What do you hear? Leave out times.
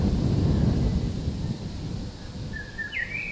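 Outdoor ambience of small birds chirping in short calls.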